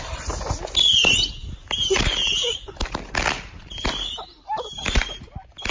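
Fireworks going off: several short shrill whistles that waver in pitch, among a string of sharp bangs and pops about one a second, coming quicker near the end.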